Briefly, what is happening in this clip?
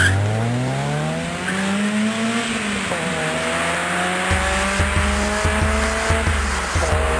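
Opel Corsa launching hard from a standing start. It is held at steady revs.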